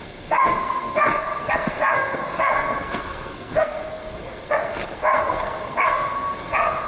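Hunting laika barking at game it has found: about a dozen short, sharp, pitched barks at an uneven pace.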